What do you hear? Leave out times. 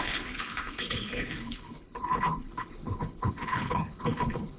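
Steel plate and steel hold-down clamps being set up on a mini milling machine's table: irregular metallic clinks, knocks and scrapes as the metal is handled, over a faint steady high-pitched hiss.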